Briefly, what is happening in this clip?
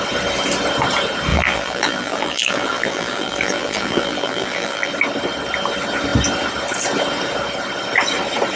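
Close-up mouth sounds of eating soft chocolate mousse cake: wet squishing, chewing and lip smacks in scattered short clicks and pops, a few of them sharper than the rest.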